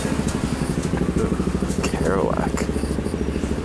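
A large truck engine idling close by, a steady, rapid low throb. A voice is heard briefly about two seconds in.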